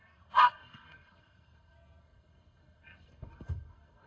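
One short, loud bark-like call about half a second in, followed near the end by a few low thuds.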